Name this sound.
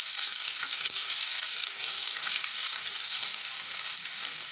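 frying food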